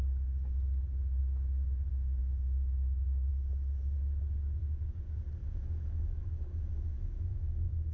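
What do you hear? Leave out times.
Off-road vehicle climbing a rough dirt track at low speed.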